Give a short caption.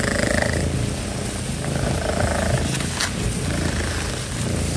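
Two four-month-old kittens purring: a faint, low, steady rumble.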